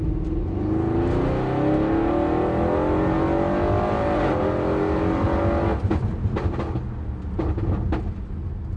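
Audi RS6 C7's Stage 2 tuned 4.0 twin-turbo V8 (EA824) heard from inside the cabin under hard acceleration. The engine note rises steadily for about six seconds, then breaks at a gear change, followed by a string of sharp exhaust pops and crackles.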